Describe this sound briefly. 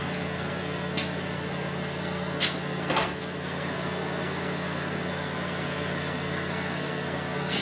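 Diesel multiple-unit train running steadily at idle, a constant low engine drone. A few short clicks and brief hisses sound over it.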